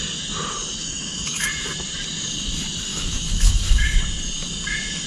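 Steady chorus of insects in the forest, a continuous high shrill that does not let up.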